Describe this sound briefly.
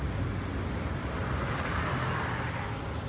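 City traffic noise.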